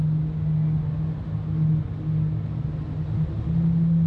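Twin outboard motors idling with a steady low hum, a little louder about three and a half seconds in.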